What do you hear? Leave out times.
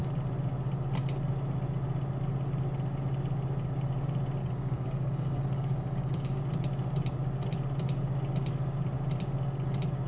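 Computer mouse clicking over a steady low hum.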